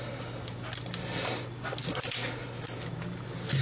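Crimping pliers squeezing an insulated ferrule onto the end of a stranded wire: a few light clicks from the tool, several close together midway.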